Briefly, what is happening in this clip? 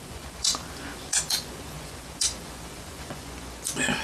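Mouth sounds of eating: sharp, wet lip smacks and clicks at irregular intervals, about fifteen in all, while chewing, with a couple of softer wet smacking sounds between them.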